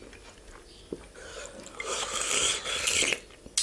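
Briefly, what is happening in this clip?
Close-up mukbang eating sounds from a man eating fish curry by hand: wet chewing with many small mouth clicks and smacks.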